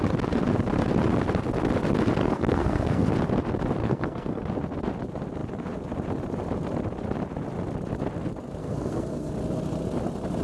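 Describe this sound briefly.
Racing kart engine running at speed, heard from the kart itself, mixed with wind buffeting the microphone.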